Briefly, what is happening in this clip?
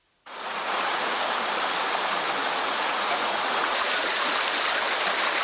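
Shallow mountain stream running over rocks, a steady wash of water noise.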